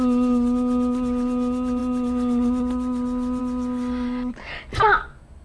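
A person holds one long, steady hummed note, which stops about four and a half seconds in. Half a second later comes a short, loud yell with a falling pitch, a karate-style cry.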